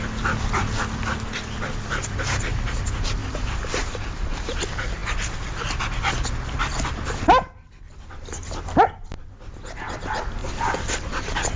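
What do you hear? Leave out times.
Dogs panting in quick, short breaths during rough play, over a steady low hum.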